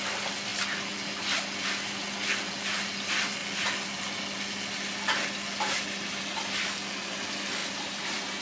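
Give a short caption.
Hand rubbing and scraping along a wet snake's scaly body on a wet concrete floor: an irregular run of short, sharp rasps as the snake is cleaned. Beneath them is a steady hiss of running water.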